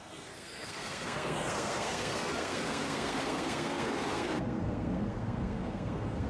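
Jet engine roar on a carrier flight deck, building over about two seconds to a loud steady rush with a faint high whine at its start, then cutting off suddenly about four seconds in. A quieter, steady rush of wind and sea follows.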